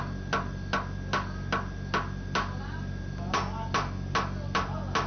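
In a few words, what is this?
hammer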